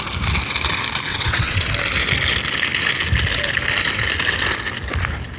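Wind rumbling on the microphone in uneven gusts, over a steady outdoor hiss.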